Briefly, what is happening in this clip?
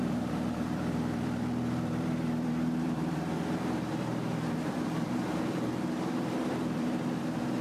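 Stinson Voyager's piston engine and propeller running steadily at takeoff power, heard from inside the cabin through the grass takeoff roll and climb-out.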